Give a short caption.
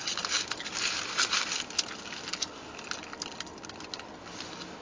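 Paper food wrapper crinkling and rustling in the hands around a Taco Bell item, with crackly clicks and crunchy chewing.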